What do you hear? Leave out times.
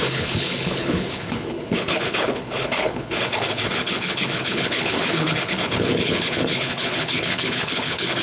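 Coloring strokes on paper: a drawing tool rubbed rapidly back and forth.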